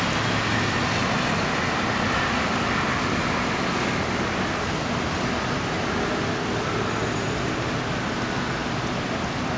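Steady city traffic noise: an even rush with a low hum underneath.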